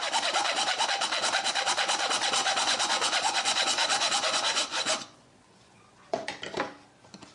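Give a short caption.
Thin-bladed, wooden-framed hand saw cutting slots into the edge of a pine round, in long runs of quick rasping back-and-forth strokes.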